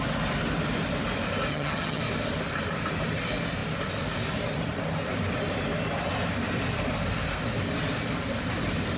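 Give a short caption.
Double-stack intermodal freight train cars rolling past close by.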